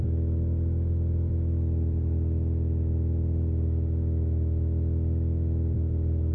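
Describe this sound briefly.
Lotus Esprit engine idling steadily as it warms up after a cold start, heard from inside the cabin. It holds a constant low, even note throughout, with no revving.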